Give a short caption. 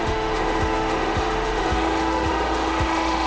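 Diesel freight locomotive's multi-chime air horn blowing two long blasts.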